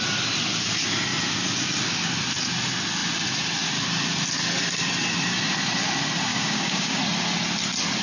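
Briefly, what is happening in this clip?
Steady low mechanical hum.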